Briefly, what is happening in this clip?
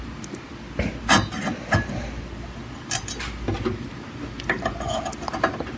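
Irregular small clicks and taps of screws and a precision screwdriver against a plastic CPU cooler fan and its metal heat sink while the fan is screwed down.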